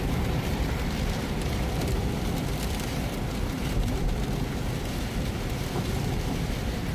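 Steady low rumble of a car's engine and tyres on a wet road, heard inside the cabin while driving, with two brief thumps about three and a half seconds in.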